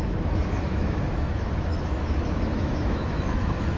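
Steady hum of a home-built quadcopter's Emax 2213 935KV motors and 10-inch propellers as it flies overhead.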